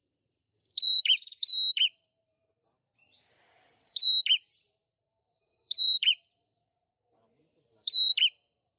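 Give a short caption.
Red-headed prenjak (prenjak kepala merah), a small caged songbird, singing a clear call over and over. Each note is short and sharp and sweeps down in pitch.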